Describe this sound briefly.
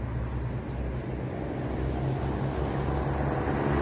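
Road traffic driving past one after another, several vehicles swelling and fading over a steady low engine rumble.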